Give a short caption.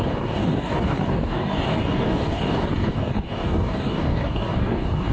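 Steady rumble of a passenger train running on the rails, heard through wind buffeting a microphone held out of the coach window.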